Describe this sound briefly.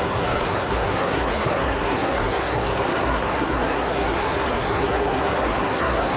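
Steady, even rushing noise with no engine tone and no separate events.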